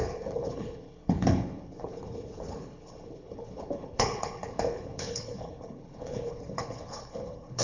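Chopped raw papaya, colocasia and yam-stem pieces tipped from a steel plate into an empty stainless-steel pressure cooker, dropping in with scattered knocks and clatters against the steel, the loudest about one and a half seconds in, around four and five seconds, and near the end.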